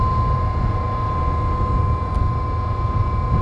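Hydraulics of a Putzmeister MX 36-40Z concrete placing boom working as its boom sections fold in together: a steady high whine over a low rumble.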